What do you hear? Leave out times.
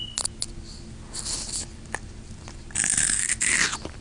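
Close-miked crunching and chewing of crunchy Flamin' Hot Cheetos.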